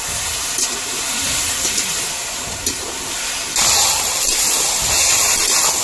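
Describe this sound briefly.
Mushrooms and brinjal frying in an iron wok, a metal spatula scraping and clanking against the pan with sharp knocks, over a steady sizzle.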